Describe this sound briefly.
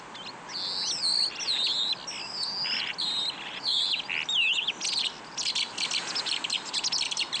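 Calandra lark singing.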